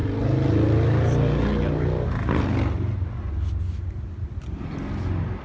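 A car engine passing close by, swelling to its loudest a second or two in and then fading, with a smaller second swell a few seconds later.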